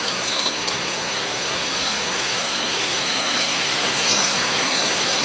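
Outdoor background ambience: a steady hiss of noise with faint, short high chirps recurring every second or so.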